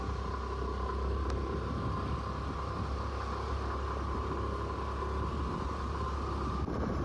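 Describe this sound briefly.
Steady rumble of a car driving on a road: engine, tyre and wind noise heard from inside the moving vehicle.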